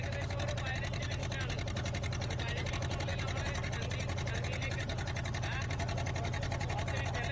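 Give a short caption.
A motorboat engine runs steadily as a low drone.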